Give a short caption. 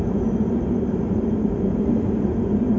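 Steady low rumble and hum of a train, heard from inside an air-conditioned sleeper coach through a closed window.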